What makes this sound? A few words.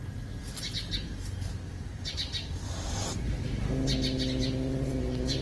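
bird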